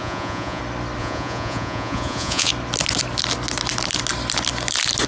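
Foil booster-pack wrapper of a Yu-Gi-Oh! Toon Chaos pack being crinkled and torn open by hand: a quick, irregular run of sharp crackles starting about two and a half seconds in, after a faint steady hum.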